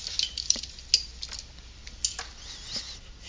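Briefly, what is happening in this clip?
Scattered light clicks and taps with a few short rustles from cables and small objects being handled and plugged in.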